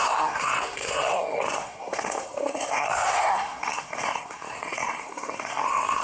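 Wooden hand cart carrying a log, its wooden wheels squealing on their axles in long wavering tones that slide up and down as it is pushed. Short knocks come from the cart jolting over the ground, and the squeal is weaker in the second half.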